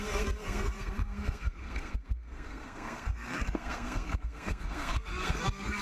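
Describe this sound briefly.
Motocross bike engines revving hard and rising and falling in pitch as a pack of dirt bikes races together, heard from the rider's own helmet-mounted camera with a heavy low wind rumble and jolts.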